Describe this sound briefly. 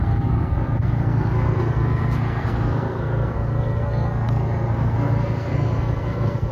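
Steady machinery hum holding several unchanging tones, with a ragged low rumble of wind buffeting the microphone.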